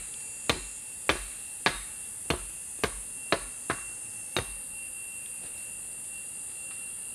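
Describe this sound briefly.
Insects drone high and steady throughout.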